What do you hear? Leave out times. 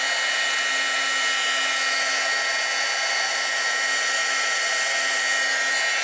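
Handheld Wagner heat gun blowing hot air to dry Mod Podge on a paper doily: a steady rush of fan noise with a couple of steady whistling tones and a low hum.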